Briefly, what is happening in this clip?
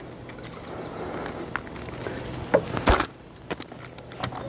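Bait catapult being loaded and fired to loose-feed pellets.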